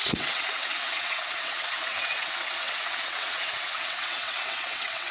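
Buffalo meat curry sizzling in oil in a karahi, a steady hiss, with one sharp clank of the metal stirring spoon against the pan near the start.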